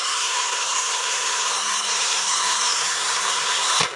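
Fat Brain SpillAgain Tower's ball cup set spinning by pressing down its top: a steady plastic whirr with the lightweight balls rattling inside. It cuts off with a sharp clack near the end as the balls start to spill.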